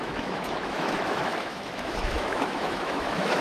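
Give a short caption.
Big Thompson River rushing steadily.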